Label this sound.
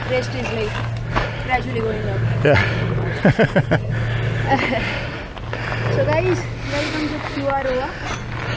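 speech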